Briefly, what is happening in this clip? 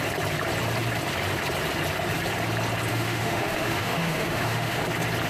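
Small garden-pond waterfall: water spilling steadily over a rock ledge and splashing into the pond below.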